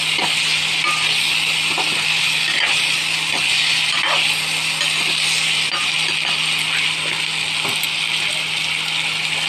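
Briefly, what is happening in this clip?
Boiled chowmein noodles being stirred into hot oily tomato-onion masala in a metal pan with a steel spoon: a steady sizzle, with irregular clinks and scrapes of the spoon against the pan. A steady low hum runs underneath.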